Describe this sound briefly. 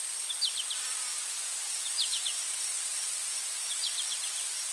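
Insects calling: a steady high-pitched trill throughout.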